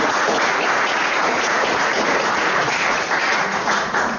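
Audience applauding, a dense run of clapping that dies away about four seconds in.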